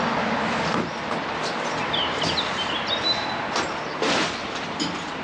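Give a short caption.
Steady outdoor noise with a few sharp knocks and clicks, and birds chirping briefly in the background.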